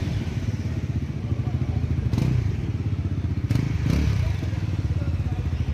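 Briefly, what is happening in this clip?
Bajaj Pulsar NS400Z's 373 cc single-cylinder engine idling steadily, an even low beat from the exhaust. A few brief knocks and clatters sound over it.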